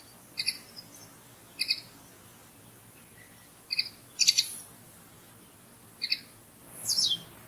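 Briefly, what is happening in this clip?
Woodland songbirds calling.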